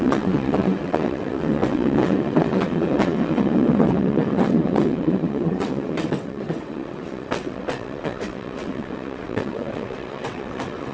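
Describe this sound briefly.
British Rail Class 144 Pacer diesel multiple unit running on the rails, with many sharp clicks from wheels over the track.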